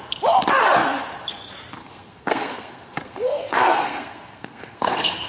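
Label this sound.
tennis rally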